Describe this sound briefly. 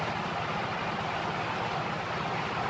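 Mercedes-AMG C63 (W205) 4.0-litre twin-turbo V8 idling steadily on a chassis dynamometer, with a low, uneven rumble under a constant rushing noise and a faint steady tone.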